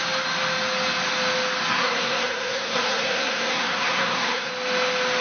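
Handheld rotary tool spinning a small abrasive drum against the steel toothed rack of an adjustable wrench jaw: a steady high motor whine with the hiss of grinding metal.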